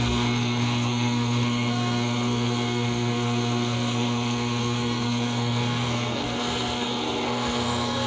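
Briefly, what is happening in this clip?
Stihl BR 430 two-stroke backpack leaf blower running steadily, its air driven up a long PVC pipe extension to blow leaves out of a roof gutter.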